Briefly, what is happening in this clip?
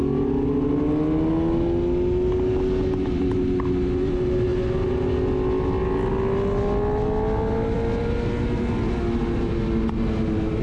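BMW S1000RR inline-four engine accelerating.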